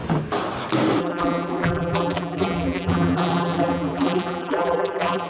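Footsteps on a hard floor at a walking pace of about two steps a second. Each step echoes briefly in a concrete car park.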